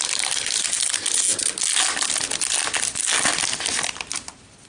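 Crinkling of a foil Yu-Gi-Oh! Maximum Gold booster pack wrapper being handled, a dense rustle that lasts about four and a half seconds and then stops.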